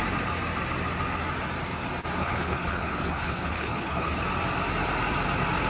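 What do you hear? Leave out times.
Truck engine idling and running steadily at low revs, a continuous deep drone.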